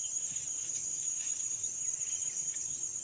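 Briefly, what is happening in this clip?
Steady high-pitched insect chorus that runs without a break, with a few faint clicks.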